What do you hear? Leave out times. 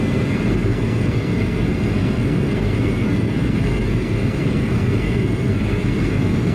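Steady cabin noise inside a Boeing 737-800 on final approach: the rush of airflow and the hum of its CFM56 engines, with faint steady high whines above.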